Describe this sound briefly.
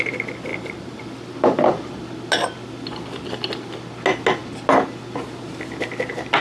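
Glass quart canning jars clinking and knocking as chunks of potato and carrot are packed in by hand and the jars are shifted on the table.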